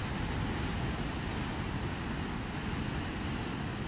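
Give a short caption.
Ocean surf breaking and washing over a rocky shore: a continuous rush of water with a deep rumble, swelling and easing a little.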